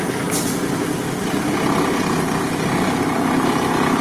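Off-road vehicle's engine running steadily at low speed, growing slightly louder over a few seconds.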